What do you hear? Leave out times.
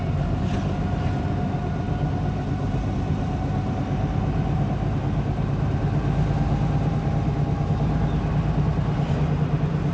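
Engine and road noise heard inside a car's cabin while driving in traffic, a steady rumble with a thin whine that rises slowly in pitch as the car gathers speed out of a traffic jam. A few brief clicks are heard along the way.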